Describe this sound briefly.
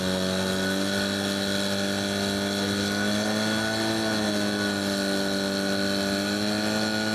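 Fire pump engine running steadily at high revs while pumping water to the hose lines.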